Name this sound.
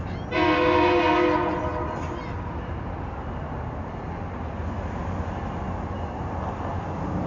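train horn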